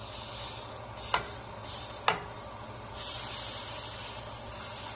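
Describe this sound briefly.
Food sizzling in a pan on the stove: a steady hiss.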